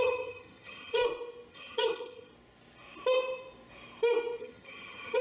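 A woman's voice giving short, sharp sung 'ho' syllables, six in a row at about one a second, each a brief clipped tone. It is a staccato breath-support exercise, each note kicked out from the lower abdominal muscles.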